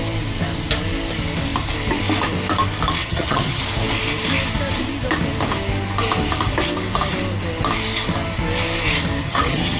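Pork chops and chopped garlic sizzling as they fry in a stainless steel pot. A spatula scrapes and knocks against the pot as the meat is stirred and turned, giving scattered sharp clicks over the steady hiss.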